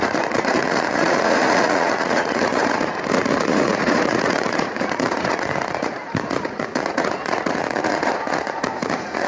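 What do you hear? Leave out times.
Fireworks bursting and crackling without a break over a crowd's voices.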